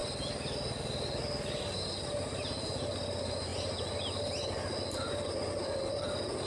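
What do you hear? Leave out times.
Rural field ambience: insects trilling steadily in a high, even tone, with a few faint short chirps.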